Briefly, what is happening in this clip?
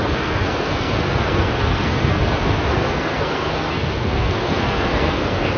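Wind buffeting the microphone in irregular low gusts over a steady rushing noise from a white-water mountain river.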